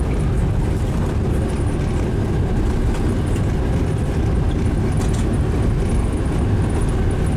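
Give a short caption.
Cabin noise inside an Airbus A380 during landing and taxi: a steady low rumble of engines and airflow.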